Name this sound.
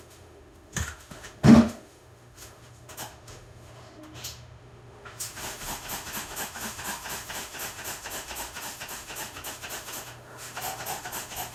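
scrubbing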